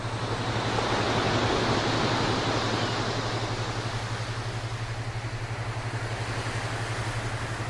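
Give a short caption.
Sea waves washing in.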